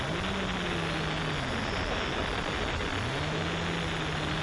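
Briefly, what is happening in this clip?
Aircraft engine noise on a landing approach: a loud, steady rush with an engine tone that rises and falls several times as the throttle is worked.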